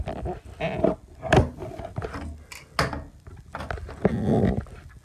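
A wrench gripping and turning a shower head clockwise to tighten it onto the shower arm: a series of sharp clicks and knocks, the loudest about one and a half seconds in, with a short scraping rasp near the end.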